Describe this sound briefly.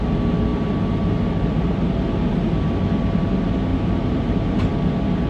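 EMD GP38-2 diesel locomotive's 16-cylinder two-stroke prime mover running steadily, heard inside the cab.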